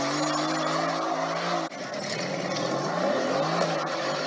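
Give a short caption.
Tyres squealing as a sports car spins through a smoky burnout, its engine held at high revs.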